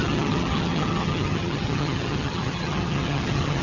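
Steady low rumble of a motor vehicle engine running, with general street noise.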